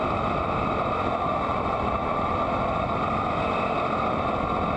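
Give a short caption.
Quarter midget race car's small single-cylinder Honda engine running hard, heard close up from on board. Its pitch stays nearly steady, rising and dipping slightly as it goes through the turns.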